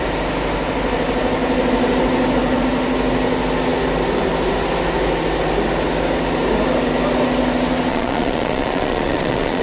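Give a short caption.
Steady machine hum with a constant noisy background and a few steady tones, unchanging throughout.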